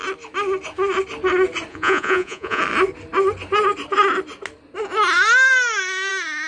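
Newborn baby crying: a run of short, fussy cries, then about four and a half seconds in one long, louder wail that rises and falls in pitch.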